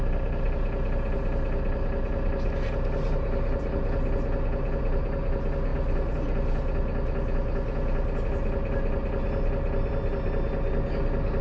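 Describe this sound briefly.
Mercedes-Benz city bus standing with its engine idling, heard from inside the passenger cabin: a steady hum holding a few even tones.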